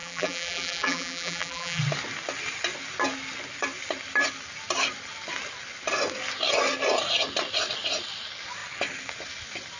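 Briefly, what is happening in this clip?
A metal spatula scraping and tapping against a large metal karahi as a spice-and-onion paste fries in oil with a low sizzle.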